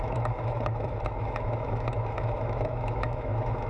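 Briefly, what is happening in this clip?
Steady rumble of wind and road vibration picked up by a handlebar-mounted GoPro on a moving bicycle, with small clicks and rattles throughout.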